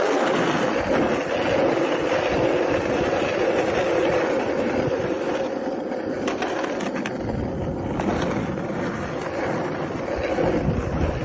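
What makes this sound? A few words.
skateboard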